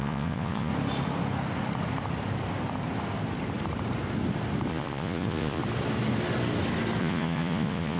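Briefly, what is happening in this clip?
Steady rumbling noise of riding a bicycle: wind buffeting the handlebar-mounted phone microphone, with tyre and road noise from the paved bike lane.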